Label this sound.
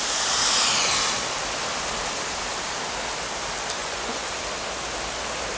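river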